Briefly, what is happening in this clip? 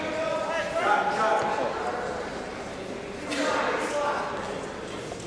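Spectators shouting in a gym during a wrestling bout.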